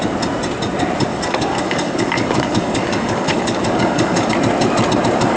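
A 1-inch-scale live steam locomotive hauling riders, chuffing in a rapid, regular beat with clicking from the train running on the track.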